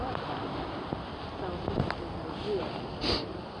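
Footsteps through the dry branches of a fallen pine tree: about four sharp twig snaps spread over the first two seconds, then a short rustle of branches and needles about three seconds in.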